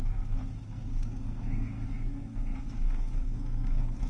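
Car engine and tyre noise heard from inside the cabin while driving on a dirt road: a steady low drone, with a few light ticks and rattles scattered through it.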